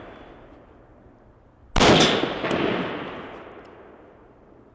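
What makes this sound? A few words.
rifle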